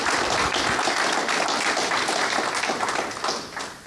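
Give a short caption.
Audience applauding.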